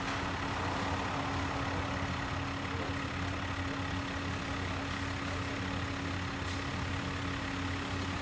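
Bucket truck's engine idling steadily: a constant low hum with a fixed higher tone over it, unchanging throughout.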